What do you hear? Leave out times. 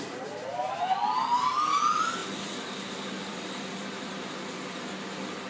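Weiler industrial grinder's electric motor and V-belt drive starting up: a click.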